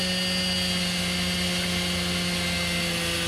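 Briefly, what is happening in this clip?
Two-stroke chainsaw running at high speed as it cuts through old wooden crossing boards, its pitch sagging briefly a couple of times under load.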